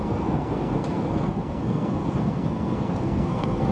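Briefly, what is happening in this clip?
San Francisco Powell-Mason cable car running along its rails.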